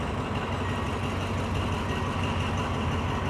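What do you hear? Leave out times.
A diesel locomotive's engine running at a steady low pitch, growing louder as it slowly approaches hauling passenger coaches.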